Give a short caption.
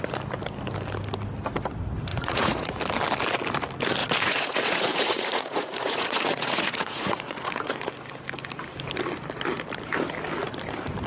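Goats chewing close up, a dense run of crisp crunching and crackling, as of animal crackers being chewed.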